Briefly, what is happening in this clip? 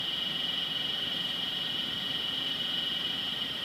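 A steady high-pitched drone that holds one level throughout, with no distinct events over it.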